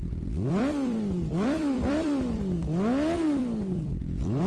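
Motorcycle engine revved about five times in quick succession, the pitch climbing and dropping with each blip of the throttle.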